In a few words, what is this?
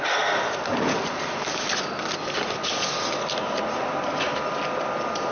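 paper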